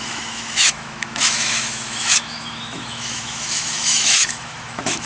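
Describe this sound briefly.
Putty knife spreading filler over a fiberglass canoe hull: half a dozen short scraping strokes, irregularly spaced, over a faint steady hum.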